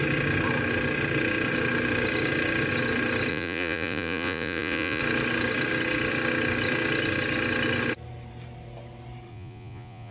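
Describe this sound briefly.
Drill press running and drilling into an aluminium adapter sleeve, a steady motor-and-cutting noise.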